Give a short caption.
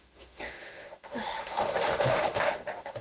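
Small items being handled and moved about on a bathroom counter.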